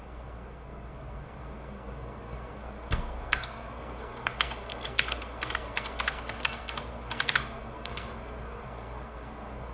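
Typing on a computer keyboard: irregular key clicks starting about three seconds in and stopping about five seconds later, over a steady low room hum.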